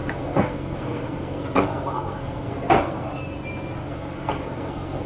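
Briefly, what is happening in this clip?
Steady hum of car wash bay equipment, with sharp knocks and taps scattered through as a long-handled foam brush is scrubbed over a soapy car body.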